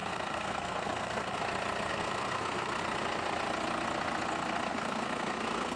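Case 580B backhoe loader's engine idling steadily.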